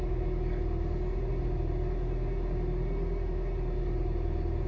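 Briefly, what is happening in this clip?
Cold start of a Mercedes KE-Jetronic petrol engine: a few clicks, a short burst of cranking.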